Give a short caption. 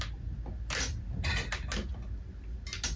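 Hand screwdriver driving screws into a ceiling fan's metal mounting plate and canopy: light, irregular clicks and taps of metal on metal, about ten of them, some in quick pairs.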